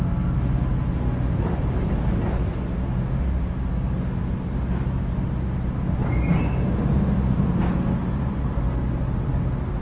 Berlin: Vermessungspunkt Friedelstraße / Maybachufer - Klangvermessung Kreuzkölln ::: 20.09.2013 ::: 13:19
Berlin, Germany, 20 September 2013, 13:19